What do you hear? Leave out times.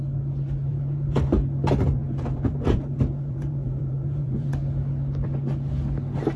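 A steady low machine hum with a few held tones.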